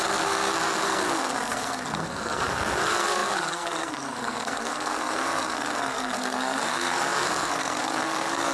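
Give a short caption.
FPV quadcopter's motors and propellers buzzing, heard through its onboard camera. The whine keeps rising and falling in pitch with the throttle, with several sudden drops and quick climbs, over a rush of prop wash and wind.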